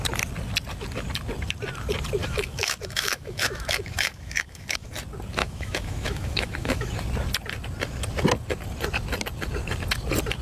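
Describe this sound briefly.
Close-miked chewing and crunching of food, many quick sharp crunches as raw long bean is bitten and chewed, over a steady low rumble.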